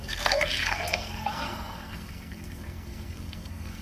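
A drink poured into a glass for about a second, the pitch rising as the glass fills.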